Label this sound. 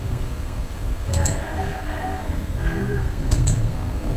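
clicks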